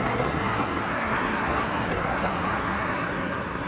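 Road traffic noise from a passing vehicle: a steady rush that swells and then slowly fades.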